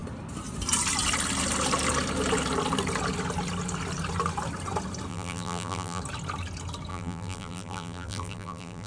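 Muddy clay-and-water slurry poured through a fine strainer into a stainless steel pot, running and trickling. The pour starts about half a second in and eases off near the end.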